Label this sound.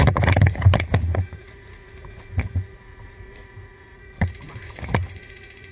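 airsoft gun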